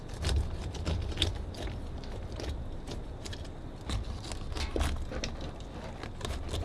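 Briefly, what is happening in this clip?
Filleting knife cutting and scraping through a snapper on a plastic cutting board.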